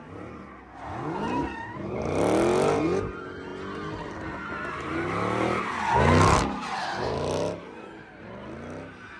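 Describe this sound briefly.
A car doing donuts: the engine revs up and down over and over with tire squeal, swelling loudest several times as the car circles close by.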